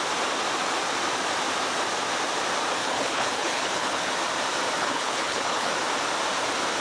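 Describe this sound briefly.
Cascading waterfall on a mountain river, white water pouring over boulders into a pool in a steady, unbroken rush that is bright and hissing rather than deep.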